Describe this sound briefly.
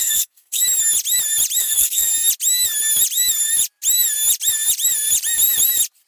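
Cordless electric hand planer making repeated passes along a pine board, its high whine wavering and cutting off between passes.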